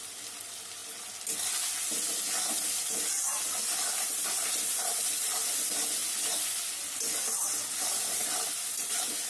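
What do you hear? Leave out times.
Onions and ground spices frying in hot oil in an aluminium kadai, stirred with a spatula.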